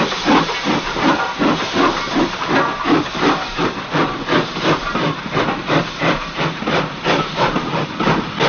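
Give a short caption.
SECR 'D' class 4-4-0 steam locomotive No. 31577, a two-cylinder engine, pulling away with a train up a 1 in 200 rising gradient.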